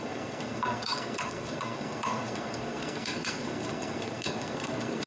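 A thin stirrer clinking against the side of a glass measuring jug while batter is mixed: about eight light, irregular taps over a few seconds.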